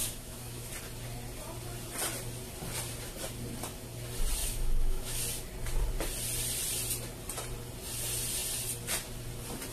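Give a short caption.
A kitchen sponge dragged down a wet-painted board in repeated strokes, a soft scratchy swish with each stroke, streaking the paint into a wood grain.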